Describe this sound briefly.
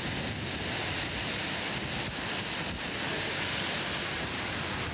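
Heavy floodwater rushing through the openings beneath a concrete bridge and churning into turbulent whitewater: a loud, steady rush of water.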